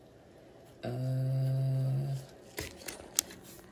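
A man's low, steady hum, a thoughtful "hmm" held for over a second, followed by a few faint clicks of a coin being handled under a microscope.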